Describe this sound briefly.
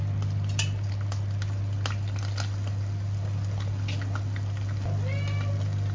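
A metal tuna tin being opened by its ring-pull, a few sharp metallic clicks, over a steady low hum.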